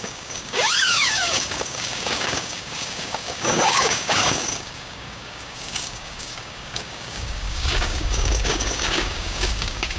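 Rustling and clattering of camping gear being handled, in several separate bursts, with a low rumble near the end.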